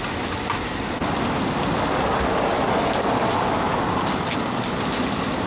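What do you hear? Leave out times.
Food sizzling over a charcoal grill.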